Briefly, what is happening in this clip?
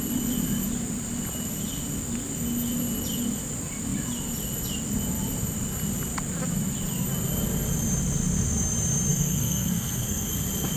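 Steady, high-pitched chirring of insects such as crickets, several trills held at once, over a low background rumble, with a few faint ticks.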